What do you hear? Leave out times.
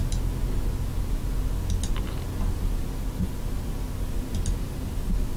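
Computer mouse button clicking.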